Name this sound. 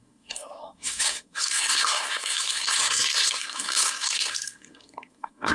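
pouring water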